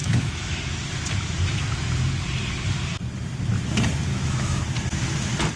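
Steady low rumble inside a car's cabin, with a faint knock about four seconds in and a sharp click shortly before the end.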